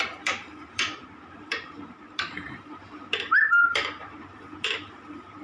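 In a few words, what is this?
clothes hanger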